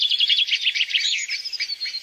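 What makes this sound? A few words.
birds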